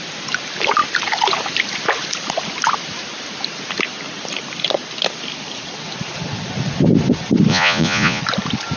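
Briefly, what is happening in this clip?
Small dog wading in shallow creek water: scattered light splashes and drips from its paws over a faint steady trickle of the stream.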